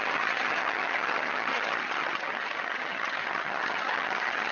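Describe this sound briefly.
Large audience applauding steadily after a stage dance.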